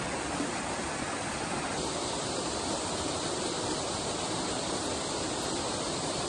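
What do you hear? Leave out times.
Steady rush of water from a small waterfall pouring into its plunge pool and the stream below.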